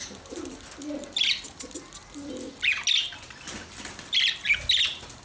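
Budgerigars in a flock chirping: a few short, sharp chirps, loudest about two and a half and four and a half seconds in. Low, soft repeated calls run underneath through the first half.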